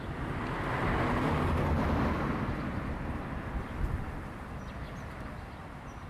廣濟廟, Jinning Township - Birds singing
In front of a small temple, Traffic Sound, Birds singing
Zoom H2n MS+XY